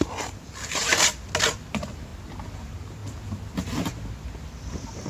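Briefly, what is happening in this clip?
Steel mason's trowel scraping wet mortar out of a wheelbarrow and spreading it onto concrete block.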